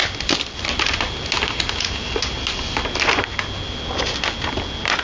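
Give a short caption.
Thin plastic protective film crinkling and crackling as it is peeled off a computer screen and handled, in irregular rustles and sharp clicks.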